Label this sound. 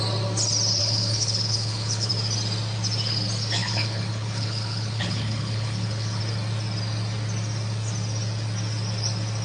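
bird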